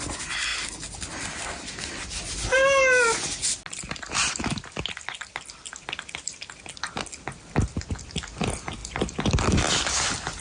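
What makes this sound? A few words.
cat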